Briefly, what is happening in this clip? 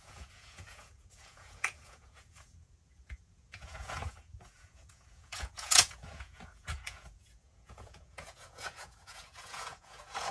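Rustling and handling of a soft rifle case.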